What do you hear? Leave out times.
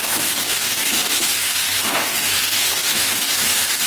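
Pork and vegetable stir-fry sizzling steadily in a frying pan as it is tossed with wooden chopsticks.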